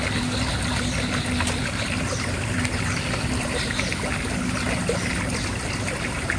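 Light rain falling on a creek and the plants along its bank: a quiet steady hiss with many small, scattered drop ticks.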